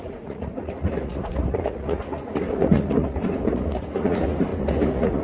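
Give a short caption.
New Year's Eve fireworks and firecrackers going off across a city at once: a dense, unbroken stream of overlapping bangs and crackles.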